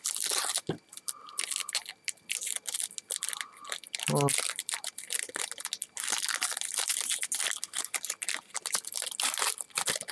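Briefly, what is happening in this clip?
Wrapper of a football trading-card pack being torn and crinkled open in a long run of short rips and crackles.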